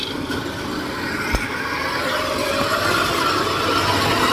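The engine of a small tracked rice-sack carrier runs steadily as the machine crawls through a muddy paddy, growing gradually louder. One short knock comes about one and a half seconds in.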